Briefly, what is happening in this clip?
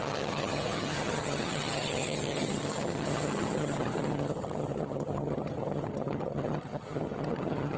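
Wind rushing over the microphone of a moving motorcycle, mixed with engine and road noise.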